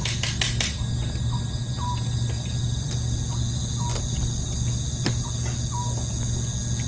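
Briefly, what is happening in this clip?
Crickets and other night insects trilling steadily.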